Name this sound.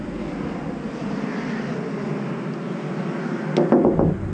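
window knock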